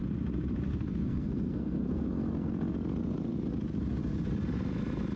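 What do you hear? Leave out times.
Single-cylinder engine of a Husqvarna Svartpilen 401 motorcycle running while being ridden.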